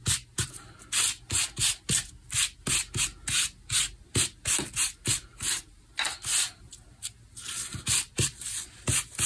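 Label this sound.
ink pad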